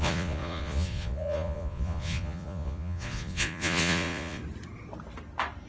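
A house door and a mesh security screen door being opened onto a patio: a series of latch clicks and knocks, the loudest about four seconds in, over a steady low rumble.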